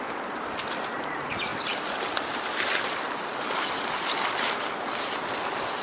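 Steady wind noise with a few short rustles and taps, from a pop-up tent being handled during setup.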